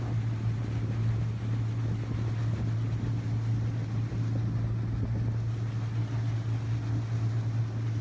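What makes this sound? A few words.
boat engine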